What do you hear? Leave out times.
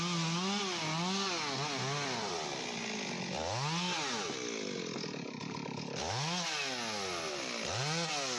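Stihl MS 382 two-stroke chainsaw revving up and down over and over as it cuts branches off a felled teak trunk.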